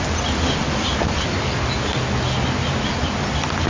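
Steady rain falling on trees and ground, an even hiss, with faint high chirps repeating every fraction of a second behind it. A few sharp clicks near the end.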